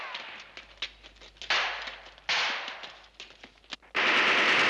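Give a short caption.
Battle gunfire from rifles and machine guns.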